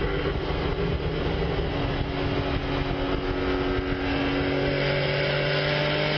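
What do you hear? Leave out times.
Porsche Carrera's flat-six engine heard from inside the cabin over heavy wind and road roar at around 300 km/h, easing off as the car slows.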